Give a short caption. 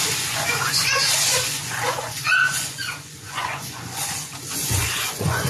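Metal ladle stirring thin kadhi batter of yogurt and gram flour in a metal kadai: irregular scrapes and clinks of the ladle against the pan with the liquid sloshing, over a steady low hum.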